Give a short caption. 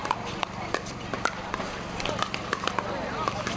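Pickleball paddles hitting the hard plastic ball, sharp pops at irregular intervals, over background chatter of spectators and a steady low hum.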